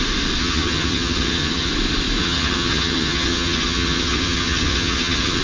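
Falling water of a waterfall close by: a steady, even rush with no breaks.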